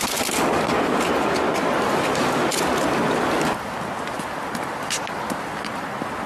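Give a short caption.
Steady outdoor street noise at night, an even hiss with a few scattered clicks and scrapes.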